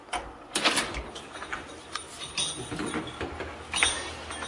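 A few faint, scattered clicks and taps in a quiet room.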